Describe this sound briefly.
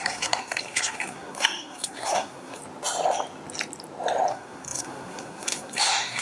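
A metal spoon stirring a rice salad into mayonnaise in a glass bowl: wet, squelching mixing, with irregular clicks of the spoon against the glass.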